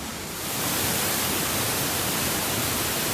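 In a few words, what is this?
waterfall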